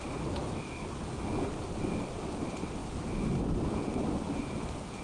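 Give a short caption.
Heavy rain falling steadily with thunder rumbling.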